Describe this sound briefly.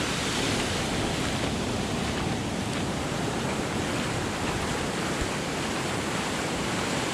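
Ocean surf washing up over sand and around rocks, swelling and ebbing in two long surges.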